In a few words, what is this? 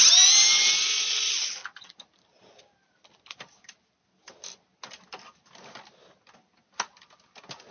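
electric screwdriver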